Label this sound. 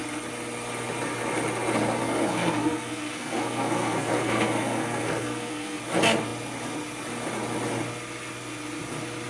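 spindle motor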